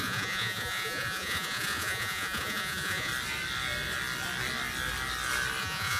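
Cordless electric pet hair clipper running with a steady buzz as it is worked through a Persian cat's fur. A short knock sounds right at the start.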